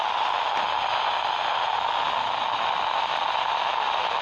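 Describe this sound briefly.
Steady FM receiver hiss from a handheld amateur transceiver's speaker with the squelch open, tuned for an amateur satellite downlink and no voice coming through.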